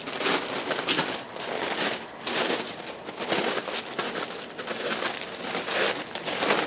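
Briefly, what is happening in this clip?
Footsteps crunching on gravel track ballast, a run of irregular crunches.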